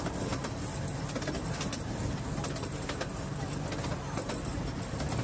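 Miniature railway carriage in motion, heard from on board: a steady rumble and rattle with frequent, irregular sharp clicks from the wheels on the track.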